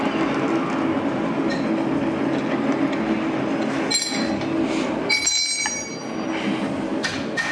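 Steady roar of a blacksmith's forge, with a few short, bright metallic clinks of steel stock and tools around the middle and near the end.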